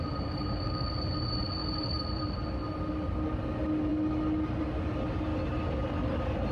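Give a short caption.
DB Class 182 Siemens Taurus electric locomotive with double-deck coaches rolling in along the platform and slowing, its traction equipment giving a steady electric whine of several held tones over the rumble of the wheels.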